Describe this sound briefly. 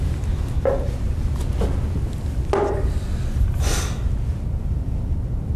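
Steady low room hum with a few light knocks and handling rustles.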